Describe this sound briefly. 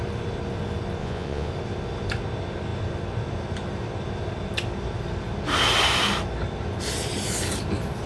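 Ramen noodles slurped off chopsticks.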